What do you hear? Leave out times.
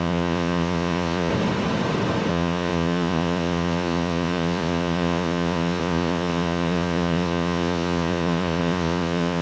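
Steady flight-deck noise of a Boeing 757-200ER on final approach: a loud, even rush of air and engine sound with a thin high whine running through it.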